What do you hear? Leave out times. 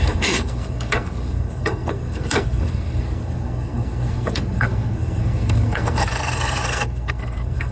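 Wooden stick scraping silicone sealant off the edge-connector pins of a Ford PCM circuit board.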